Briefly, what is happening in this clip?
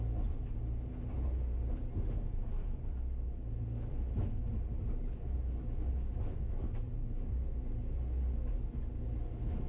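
Hyundai excavator's diesel engine running steadily under load, heard from inside the operator's cab, with hydraulic work noise and occasional knocks as the bucket sets rocks in place.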